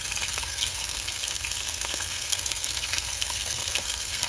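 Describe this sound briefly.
Sliced onion and green and red bell peppers sizzling in avocado oil in a nonstick pan, a steady frying sizzle dotted with small crackles as they soften.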